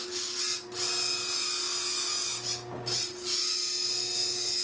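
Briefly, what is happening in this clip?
Small electric motor of a homemade RC tugboat running with a steady high whine, cutting out briefly several times as it is switched off and on again.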